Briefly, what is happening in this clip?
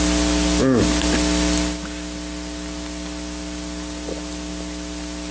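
Steady electrical mains hum with its stack of overtones, from the recording setup.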